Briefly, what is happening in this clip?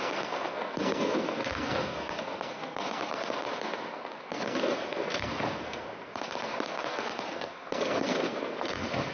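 Aerial fireworks display: shells bursting overhead one after another, heard as a continuous run of sharp bangs and dense clusters of cracks.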